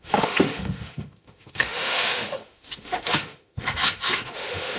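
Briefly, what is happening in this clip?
Kitchen knife sawing through raw lamb on a plastic cutting board.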